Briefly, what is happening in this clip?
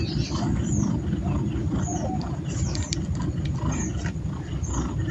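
Domestic mother cat purring steadily while nursing newborn kittens: a low, continuous rumble.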